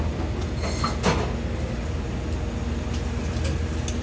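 A stainless-steel tray with a wire rack knocks down onto a metal counter about a second in. Fainter clicks of metal chopsticks on the rack follow near the end, over a steady low hum.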